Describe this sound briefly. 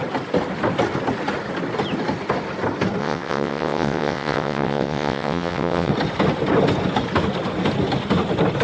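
A pedal boat's paddle wheels churning the water in a steady run of splashes and clicks.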